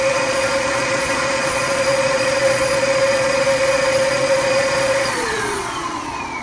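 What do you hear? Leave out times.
Upright bagless vacuum cleaner running on a rug, with a steady motor whine.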